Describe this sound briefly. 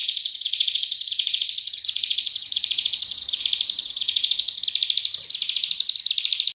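Cigun (hill prinia) singing in its rapid 'nembak' style.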